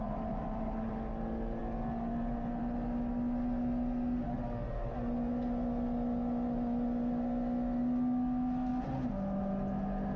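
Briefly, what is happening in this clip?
Engine of an RS1400-class hillclimb car heard from inside the cabin, running hard at high revs on a climb.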